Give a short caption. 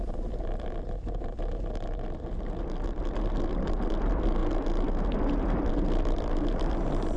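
Wind buffeting a camera microphone without wind suppression on a moving bicycle, with tyre rolling noise.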